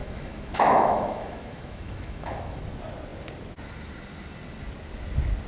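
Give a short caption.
A single sharp clink of something hard being struck, with a short ringing tail.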